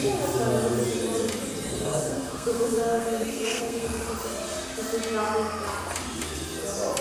Restaurace U Nádraží, Třída Míru 2, 38101 Český Krumlov
2 August, 21:00